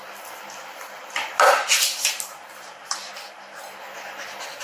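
Samoyed eating from a plate: a short burst of crunching, clicking bites about one and a half seconds in, the first one the loudest, and one more click about three seconds in.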